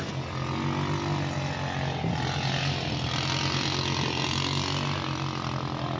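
A vehicle engine running steadily, with an even low hum and no change in pitch.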